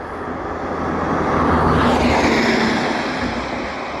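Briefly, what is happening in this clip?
A vehicle passing by.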